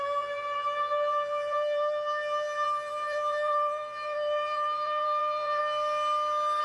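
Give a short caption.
ACA Penetrator-20 rotating tornado siren, with a 7.5 HP DC motor and 9-port chopper, sounding its steady alert signal as a test.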